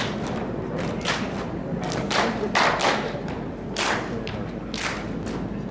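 Saman dance: a row of kneeling dancers clapping and slapping their bodies in unison, giving about ten sharp slaps at uneven intervals, several of them in quick pairs.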